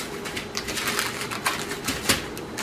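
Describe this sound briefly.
Small plastic baggies of diamond-painting drills being handled and fingered, making irregular light clicks and crinkles as the beads shift inside.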